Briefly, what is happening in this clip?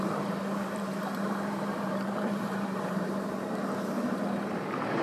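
Steady low hum of a small boat motor over outdoor wind and water noise.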